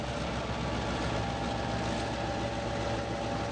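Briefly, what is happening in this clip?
Diesel locomotives of a passenger train approaching and drawing alongside: a Mass Coastal road diesel leading a New Haven EMD FL9, with engines running steadily.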